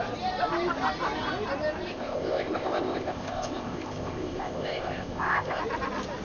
Av H. Colegio Militar, Bosque de Chapultepec I Secc, Ciudad de México, CDMX, México - Vendedores del Bosque de Chapultepec
Caminata entre los puestos del Bosque de Chapultepec, justo afuera del zoológico. Domingo 15hrs.
Ciudad de México, CDMX, Mexico, 29 July, 15:00